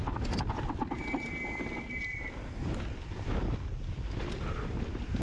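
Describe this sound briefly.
Wind buffeting the microphone of a camera riding down a downhill mountain-bike trail, with the clatter and knocks of the bike over rough ground.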